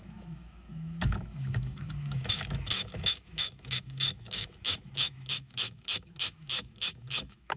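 A ratchet wrench with a 17 mm socket clicking steadily, about three clicks a second, as it is worked back and forth to undo the steering wheel's centre nut. There is a single knock just over a second in.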